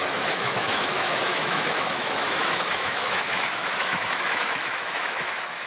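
JEP tinplate O-gauge model train running along its track, a steady clattering rumble of wheels on rails; it fades out near the end.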